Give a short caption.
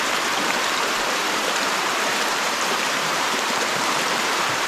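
River water running steadily over a current, an even rushing hiss.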